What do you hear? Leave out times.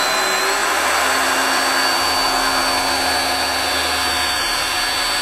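DeWalt corded jigsaw cutting half-inch PVC trim board.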